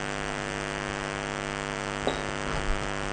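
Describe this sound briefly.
Steady electrical mains hum: a buzz made of many even tones held at one pitch, with a couple of faint clicks over it.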